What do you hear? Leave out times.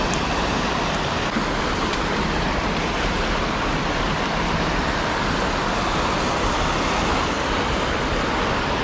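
Steady rushing outdoor background noise.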